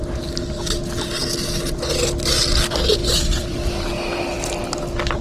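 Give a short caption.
Fillet knife slicing and scraping through finetooth shark meat, a run of irregular scrapes and short cuts, over a faint steady hum.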